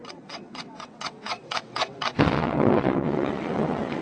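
Clock-like ticking at about four ticks a second, cut off a little over two seconds in by a sudden loud bomb explosion, followed by a noisy rumble that slowly fades.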